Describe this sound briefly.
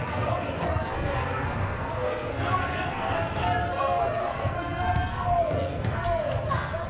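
Basketball dribbled on a hardwood gym court, with a few short high sneaker squeaks and indistinct voices of players and spectators echoing in the large hall.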